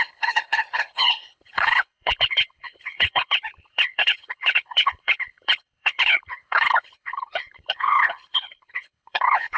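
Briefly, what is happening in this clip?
Common moorhen calling in rapid runs of short, sharp notes.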